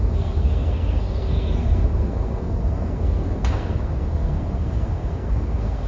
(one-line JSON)
{"title": "Praha, cemetery, russian church", "date": "2011-06-23 13:15:00", "description": "a priest and a mourning woman whispering a the russian orthodox church. the priests phone rings.", "latitude": "50.08", "longitude": "14.48", "altitude": "269", "timezone": "Europe/Prague"}